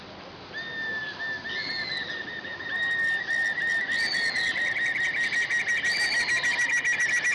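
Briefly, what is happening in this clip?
Black-and-yellow broadbill singing: a series of clear whistled notes that speeds up into a fast, steady trill, growing louder.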